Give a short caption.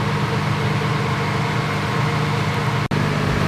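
A steady mechanical hum like a motor running, with a constant low drone and an even hiss over it.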